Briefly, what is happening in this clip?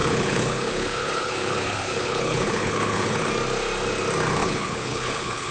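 Electric power saw cutting into the old wooden stringer in a boat hull, running steadily.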